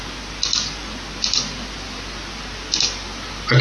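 Computer mouse clicking while a dialog box is worked through: three quick pairs of clicks, a little under a second apart at first, then one more pair about a second and a half later.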